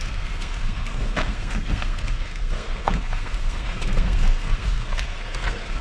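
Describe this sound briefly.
Mountain bike riding over a rough dirt trail: a steady rumble of wind on the microphone, with irregular clicks and rattles from tyres and bike over the ground.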